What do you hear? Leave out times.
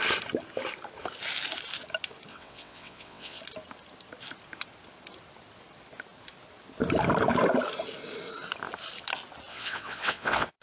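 Water bubbling and sloshing around the camera in irregular bursts.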